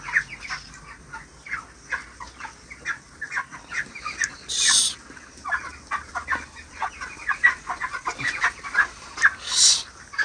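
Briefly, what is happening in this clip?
A large flock of 42-day-old broiler chickens clucking and chirping, many short overlapping calls throughout.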